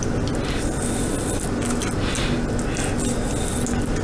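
Chef's knife slicing through a raw pork loin to butterfly it: faint scraping of the blade through the meat, with a few soft ticks.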